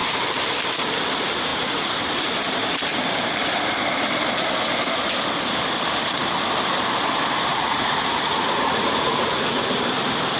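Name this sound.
ambient noise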